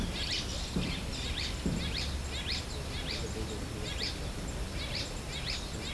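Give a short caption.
A faint, continuous chorus of small animals calling.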